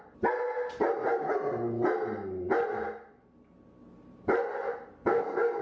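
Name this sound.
dog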